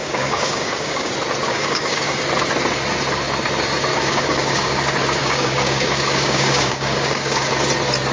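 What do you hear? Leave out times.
Komatsu bulldozer's diesel engine running steadily while working, with scattered clanks.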